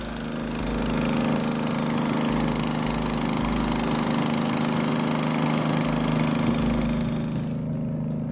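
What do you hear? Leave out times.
Long-tail boat's engine running steadily under way, with a broad rush of wind and water over it.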